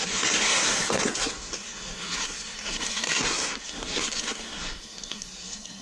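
Close rustling and crunching of gloves, clothing, a fabric game bag and snow as a dead hare is handled, with a few sharp clicks and knocks; loudest about a second or two in.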